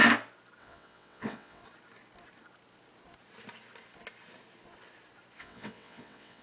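A plastic bucket knocked and handled: one sharp knock right at the start, another about one and a half seconds in, then softer taps and scrapes as a hand works among baby snakes inside it. Short high chirps recur throughout.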